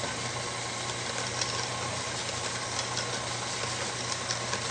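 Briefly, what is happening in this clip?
KitchenAid stand mixer running steadily as it whips egg whites toward soft peaks, with light irregular clicks of a wire whisk stirring batter in a stainless steel bowl.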